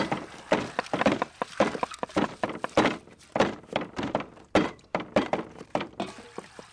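A knife chopping carrots on a wooden chopping block: a run of sharp, irregular chops, about two to three a second.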